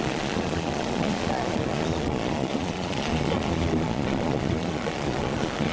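Wind on the microphone and rushing water from the wake of a sailing yacht under way: a steady, loud noise.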